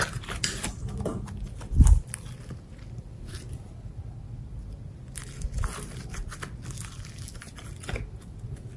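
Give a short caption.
Yellow glitter slime being stretched and pulled apart by hand, with sticky crackling and popping.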